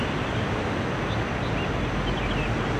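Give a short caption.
Steady city traffic hum, with faint bird chirps scattered through it.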